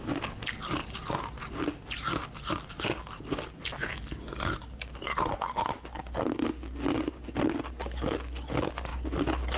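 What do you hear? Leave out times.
A person biting and chewing hard clear ice, close-miked.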